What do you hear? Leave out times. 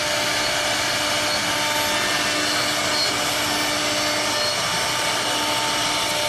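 CNC router spindle carving a floral relief into a wooden panel with a rotary bit. It runs steadily, a whine from the spindle over the noise of the bit cutting through the wood.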